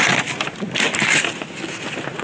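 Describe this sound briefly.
Irregular rustling and crinkling with scattered light clicks and knocks: handling noise of someone rummaging through things in search of something.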